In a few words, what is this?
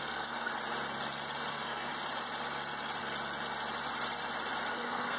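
tractor engine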